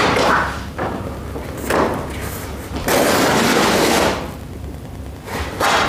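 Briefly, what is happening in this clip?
Large sheets of drawn-on paper being ripped off a wall and torn.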